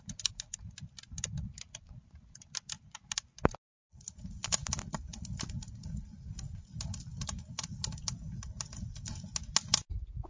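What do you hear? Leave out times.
Small campfire of twigs and pine needles in a steel fire ring, crackling and popping irregularly over a low rumble.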